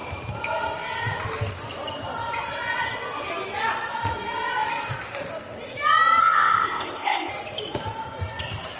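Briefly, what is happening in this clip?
Handball match in a sports hall: players and spectators calling and shouting, echoing in the hall, with a handball bouncing on the court floor.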